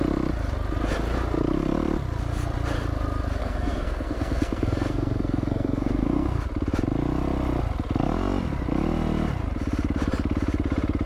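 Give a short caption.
A Yamaha YZ250F dirt bike being wrestled upright, with scraping, clattering and rustling in dry leaves.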